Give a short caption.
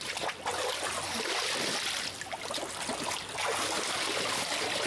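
A big dog splashing water in a kiddie pool.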